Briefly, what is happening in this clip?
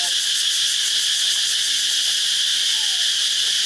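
Steady high insect drone.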